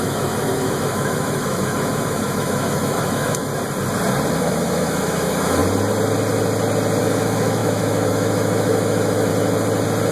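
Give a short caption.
Ford 351 Windsor V8 inboard marine engine with throttle-body fuel injection, running steadily at low speed.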